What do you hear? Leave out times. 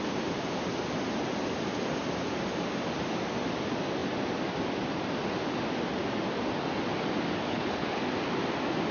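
Loud, steady rush of the Niagara River's white-water rapids.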